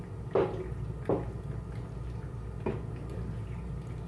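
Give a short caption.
Wooden spoon stirring penne pasta in tomato sauce in a pot, knocking against the pot now and then: about ten irregular knocks.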